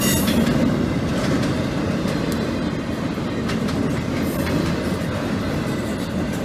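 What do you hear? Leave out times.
Empty freight flat cars rolling past close by: a steady rumble of steel wheels on rail, with clicks as the wheels cross rail joints and a couple of brief high wheel squeals.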